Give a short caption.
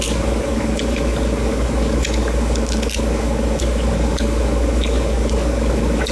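Close-up eating sounds: pomelo segments being peeled of their membrane and chewed, with scattered small wet clicks and crackles from the fruit and mouth. A steady low hum runs underneath.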